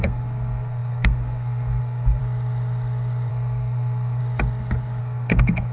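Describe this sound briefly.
Computer keyboard keys and clicks tapped in short scattered groups, as copy-and-paste shortcuts are used, over a steady low electrical hum.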